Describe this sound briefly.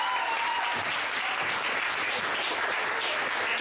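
Audience applauding steadily.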